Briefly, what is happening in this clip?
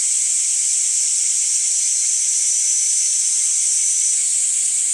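Steady high-pitched chorus of singing insects, with a fine rapid pulsing beneath it and a few short extra calls at times.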